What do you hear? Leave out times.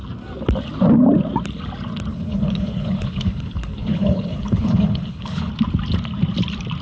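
Muffled underwater sound picked up by a submerged camera: a steady low rush of water, broken by four short, louder surges spread through it.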